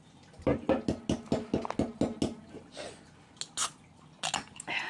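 Drink can's pull tab clicking, then popping open near the end with a short hiss of escaping gas. Before that, about a second in, a person's voice comes in about ten quick bursts.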